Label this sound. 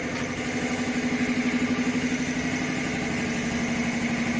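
air compressor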